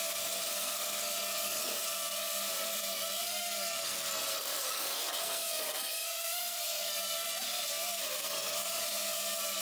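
DJI FPV racing drone's electric motors and propellers whining steadily in flight, heard up close from a camera mounted on the drone, the pitch shifting slightly up and down.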